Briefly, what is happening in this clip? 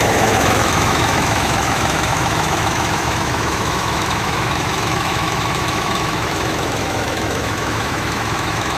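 Truck engine running steadily while the truck drives.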